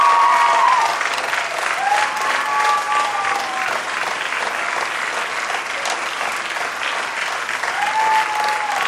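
Audience applauding steadily. A few long pitched calls from the crowd ring out over the clapping: at the start, around two seconds in, and again near the end.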